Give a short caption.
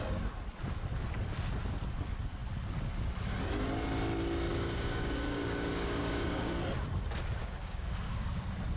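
A small fishing boat's motor running under a steady rumble of wind and water, with scattered knocks and clatter from lobster pots being handled against the hull.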